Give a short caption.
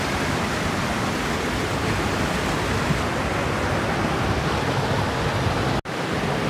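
Steady rush of flowing water over rocks, with a few faint short chirps.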